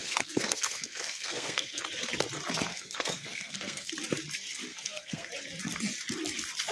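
Footsteps crunching on packed snow at an irregular pace, with faint voices of people talking.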